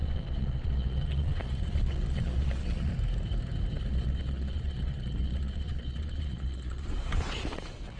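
Road and wind rumble as a Brompton folding bike rolls along a tarmac road, with a brief clatter near the end as its wheels cross a cattle grid.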